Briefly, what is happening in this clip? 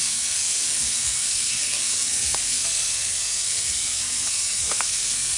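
Hamburger patties searing on a hot Blackstone flat-top griddle, a steady sizzling hiss, with a few faint clicks.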